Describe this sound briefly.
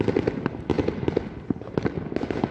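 Many fireworks and firecrackers going off at once: a dense, unbroken crackle of rapid bangs.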